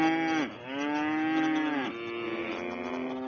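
Cattle mooing: three long moos in quick succession, the first two dropping in pitch at their ends, the third longer and with two voices at once.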